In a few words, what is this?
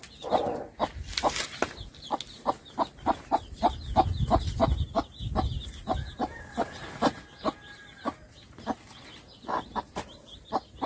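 hen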